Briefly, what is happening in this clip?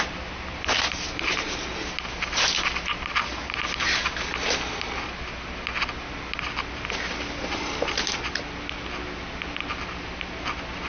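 Handling noise from a handheld camera.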